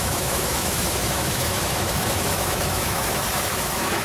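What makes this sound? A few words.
water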